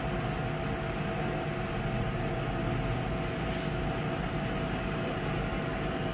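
Steady cabin noise of a car sitting at idle with the air conditioning blowing, with a faint steady whine running through it.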